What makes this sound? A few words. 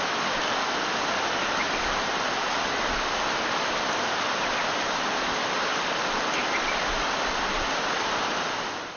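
flowing water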